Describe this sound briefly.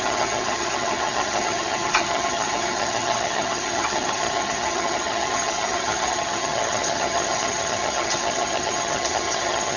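KitchenAid stand mixer's motor running steadily, its beater turning through butter, sugar and eggs in a stainless steel bowl, with a whine made of several steady tones.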